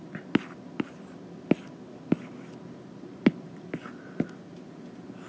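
Stylus tapping on a tablet's glass screen while drawing: about eight short, sharp taps at irregular intervals.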